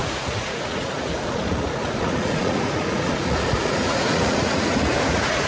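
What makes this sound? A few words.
ocean waves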